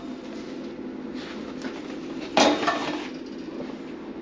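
Things in a hotel closet being handled: a few light metallic clinks, with one louder clatter about two and a half seconds in, over a steady room hum.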